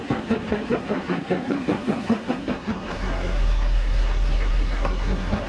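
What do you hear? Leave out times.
Ex-LNER J94 (Austerity 0-6-0 saddle tank) steam locomotive working away under load, its exhaust beats coming in a quick, even rhythm.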